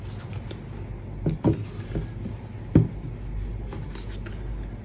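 Handling noises from unboxing: a few soft knocks, two close together about one and a half seconds in and the loudest about three seconds in, with scattered small clicks and taps, over a low steady hum.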